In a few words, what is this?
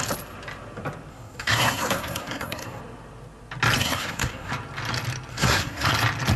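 metal rattle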